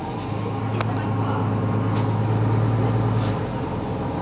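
Mercedes-Benz Citaro G C2 articulated bus's diesel engine idling while standing, a steady low hum that strengthens about half a second in and eases again near the end, with a few sharp clicks.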